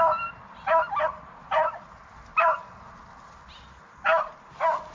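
Hunting beagle baying in about seven short, high yelping calls, spaced unevenly with a pause in the middle: a hound giving voice as it runs a rabbit.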